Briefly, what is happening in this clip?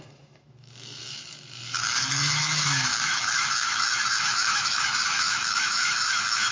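A die grinder grinding out the exhaust port of an aluminium F6A DOHC turbo cylinder head.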